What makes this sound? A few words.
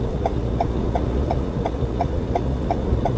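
hazard flasher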